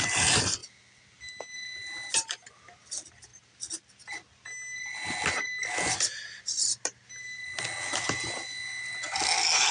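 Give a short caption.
Electric motor of a Traxxas TRX-4M RC crawler whining in a thin, high, steady tone that comes and goes as the truck is driven. Several louder bursts of scraping and clattering, as tyres and body work over the cardboard ramps.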